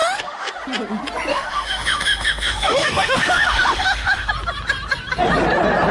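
Laughter and chuckling, opened by a quick rising whistle-like tone about a third of half a second in.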